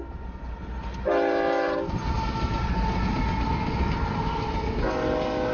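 Freight train led by General Electric diesel locomotives sounding two short horn blasts as it approaches. The locomotives then pass close by with a steady whine, and the wagons' wheels clatter on the rails. A lower-pitched horn blast sounds near the end.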